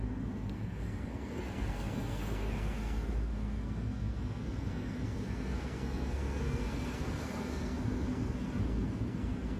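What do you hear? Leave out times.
Steady engine and road noise heard from inside a vehicle cruising on a highway: a continuous low drone with a faint, even hum.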